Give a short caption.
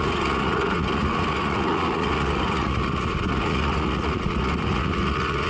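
Steady, engine-like mechanical running noise with a rumble and a few constant tones, heard while the gap between the two rail ends is preheated for thermit welding.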